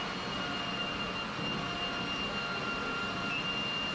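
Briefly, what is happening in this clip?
CNC plasma cutting machine running.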